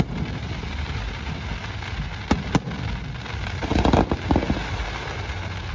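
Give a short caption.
Aerial fireworks display: shells and comets launching and bursting in a fast, irregular string of sharp bangs over a continuous low rumble.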